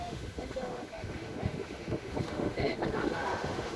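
Wind buffeting the microphone in an uneven low rumble, with voices speaking over it at times.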